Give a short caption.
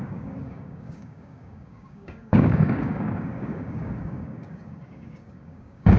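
Aerial firework shells bursting.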